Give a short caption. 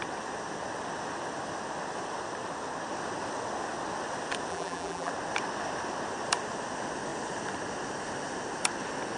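Whitewater rapid below a four-foot ledge drop rushing in a steady, unbroken roar, with a few sharp clicks scattered through it.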